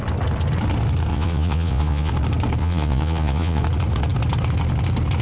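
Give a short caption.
Chevy V8 in a drag-racing MINI Clubman running at a steady idle, loud and close.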